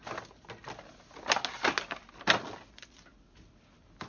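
Plastic blister packaging of an action figure being handled: a run of crinkles and sharp clacks, loudest about one and a half and two and a half seconds in, quieter over the last second.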